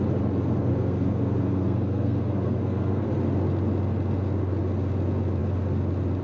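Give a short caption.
Subaru WRX GC8's turbocharged flat-four engine and tyre noise while driving at a steady speed.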